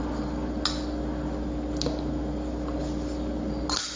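Ganzo Firebird FH41-CF folding knife: a sharp click about a second in as the blade is folded shut into the handle, then a louder snap near the end as the blade is flipped open on its ball-bearing pivot and locks.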